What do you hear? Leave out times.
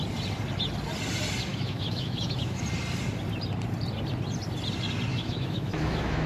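Outdoor ambience.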